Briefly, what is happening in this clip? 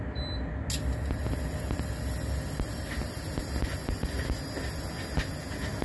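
A stainless steel frying pan heating on the stove with a steady hum.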